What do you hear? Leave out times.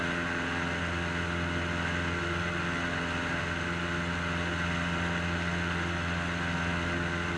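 Airboat engine and propeller running steadily at cruising speed.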